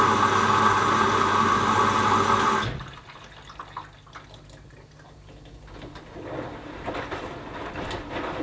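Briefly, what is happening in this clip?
Hoover Dynamic Next front-loading washing machine in its wash phase.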